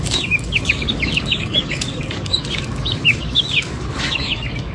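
Young Aseel chicks peeping as they feed: many short, high chirps, several a second.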